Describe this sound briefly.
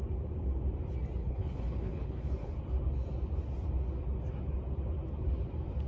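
Steady rumble of an Odakyu 60000-series MSE limited express, heard from inside the carriage as it runs at speed through an underground station and on into the tunnel.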